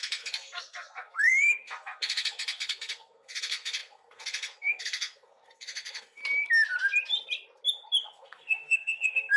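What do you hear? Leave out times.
White-rumped shama (murai batu) singing.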